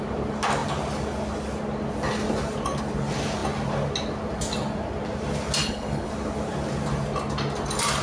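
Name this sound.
metal clinking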